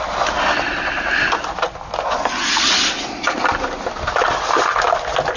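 Hands handling a Velocifire TKL02WS mechanical keyboard on a desk: a soft scrape about two and a half seconds in, with scattered light clicks and knocks, more of them near the end.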